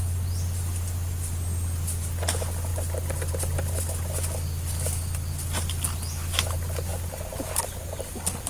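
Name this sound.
footsteps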